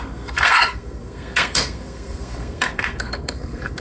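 Small steel screws clinking and scraping as the Torx screws of a motorcycle air filter are backed out and handled by hand. A few sharp metallic clinks, the loudest about half a second in, then lighter ticks near the end.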